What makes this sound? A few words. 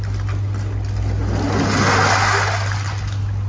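plastic balls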